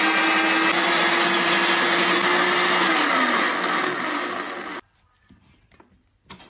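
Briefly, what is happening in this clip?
Electric meat grinder motor running steadily with a whine.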